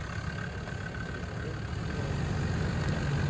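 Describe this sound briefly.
Land Rover Defender's engine running at low revs as it crawls through deep muddy ruts, growing gradually louder as it comes closer.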